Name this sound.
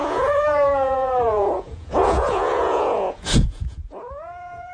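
cat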